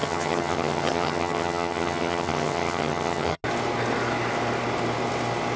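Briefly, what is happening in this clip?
A 20-year-old Ruud central air conditioner's outdoor condensing unit running.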